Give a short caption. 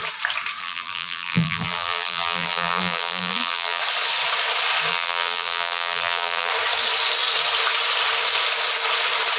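Ginger-garlic paste sizzling in hot oil with fried onions: a steady, even sizzling hiss.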